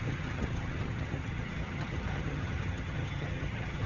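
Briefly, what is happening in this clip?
Auto-rickshaw's engine running steadily with road and wind noise, heard from inside the open cabin while it drives.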